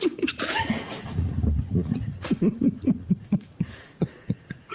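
A person laughing without words: a run of short, quick pulses of breathy laughter through the middle, then trailing off.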